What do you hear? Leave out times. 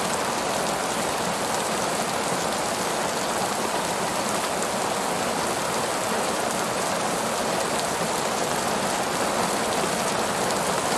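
Heavy rain falling steadily on a parking lot: an even, unbroken hiss of water on hard pavement.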